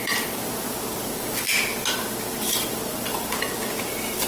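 Hard plastic parts of a spiralizer clicking and knocking as it is taken apart and handled: half a dozen short sharp clicks spread out, the loudest about one and a half seconds in.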